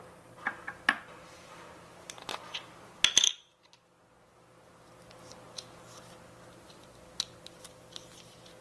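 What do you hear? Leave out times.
Small clinks and taps of miniature ceramic dishes and utensils on a countertop while ingredients are added.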